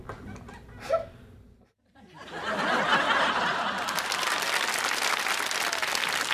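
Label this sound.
applause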